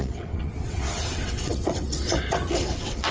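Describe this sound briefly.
A few scattered light clicks and taps from hands working parts in the empty charge-port recess of a car's body panel, over a low steady hum.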